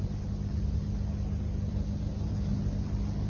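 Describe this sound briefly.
Steady low hum and background noise of an old recitation recording, heard in the reciter's pause between verses.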